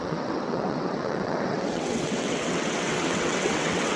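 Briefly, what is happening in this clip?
Shallow mountain stream rushing over rocks in a riffle.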